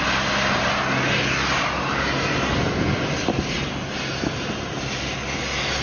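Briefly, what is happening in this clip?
Gas cutting torch hissing steadily as it cuts through a steel rail, over the low steady hum of an idling engine.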